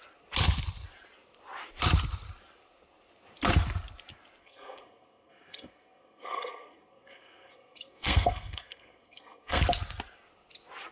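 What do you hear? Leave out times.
Tuatahi work axe chopping into a 14-inch sugar maple log that is old, semi-dry and partly frozen.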